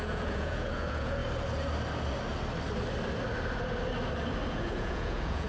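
Straight-piped International Harvester 1066 pulling tractor's diesel engine idling steadily, heard close up from the driver's seat beside the exhaust stack.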